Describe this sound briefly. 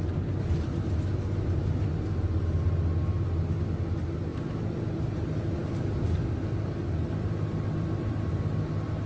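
Scania CityWide LF CNG city bus driving at a steady speed, heard from inside the cabin: a constant low engine drone with road noise underneath.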